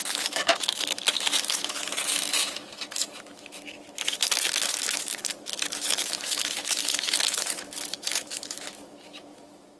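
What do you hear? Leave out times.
Foil LEGO Minifigures blind bag crinkling and tearing as it is opened and rummaged through, in two long bouts with a short pause between, preceded by a few light clicks.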